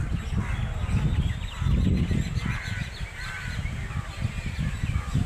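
Many birds calling and chirping at once, short overlapping calls, as a flock settles to roost in a tree in the evening. A low rumble runs underneath.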